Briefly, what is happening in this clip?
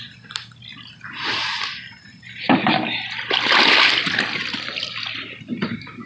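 Water splashing and sloshing inside a floating release sling holding a mirror carp, in several bursts.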